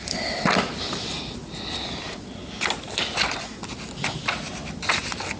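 Paper instruction booklets being handled and moved on a foam mat: scattered rustles and light taps, the loudest about half a second in.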